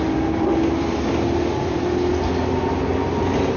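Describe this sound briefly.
JR West 115 series electric train heard from inside the car: its MT54 traction motors whine, the pitch climbing slowly as the train gathers speed, over steady running noise. A couple of short knocks come from the running gear.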